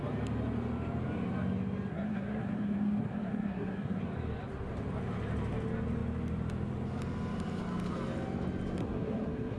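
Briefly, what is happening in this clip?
A 2009 New Flyer D40LFR city bus under way, heard from inside: its Cummins ISL diesel engine and Voith D864.5 automatic transmission running steadily, with a tone that slowly rises and falls as the bus changes speed.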